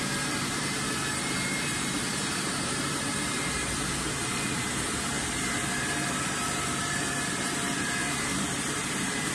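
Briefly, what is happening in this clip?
Steady machinery noise of a polypropylene filament-yarn spinning and draw line plant: an even hiss with a few steady whining tones held throughout, unbroken and without strokes or knocks.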